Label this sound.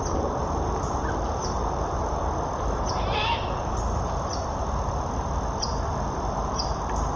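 owl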